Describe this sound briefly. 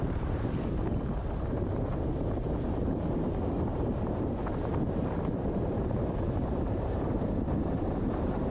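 Steady, loud wind noise buffeting the microphone, a continuous low rumble with no let-up.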